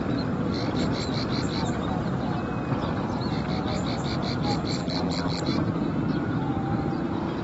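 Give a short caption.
Plain prinia singing.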